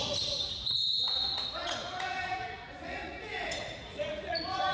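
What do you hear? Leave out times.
Basketball game play in a gym: the ball bouncing on the hardwood floor amid players' voices calling out, echoing in the large hall.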